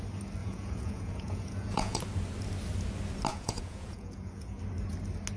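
Cooking paneer tikka on a wooden skewer over a charcoal brazier: a steady low hum, broken by two quick pairs of sharp clicks, the skewer or embers knocking or popping, about a second and a half apart, and one fainter click near the end.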